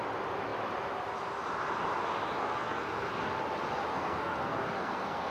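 Distant jet airliner on final approach: a steady engine noise that swells slightly about one and a half seconds in, with a faint whine over it, mixed with strong wind on the microphone.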